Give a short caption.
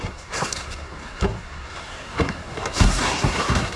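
Glass bottles, cans and plastic containers clattering and clinking as they are tipped and tossed out of one wheelie bin into another: many irregular knocks and rattles.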